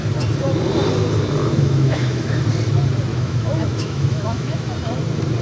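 Speedway motorcycles' 500 cc single-cylinder engines running steadily at the start gate, with a voice talking over them.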